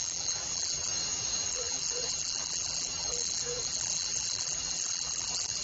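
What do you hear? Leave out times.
A steady chorus of crickets and other insects in shrill, pulsing trills.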